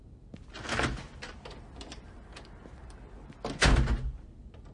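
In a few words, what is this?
door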